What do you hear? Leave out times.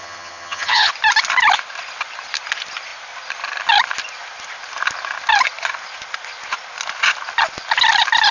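Handling noise from reassembling an ASUS ROG graphics card.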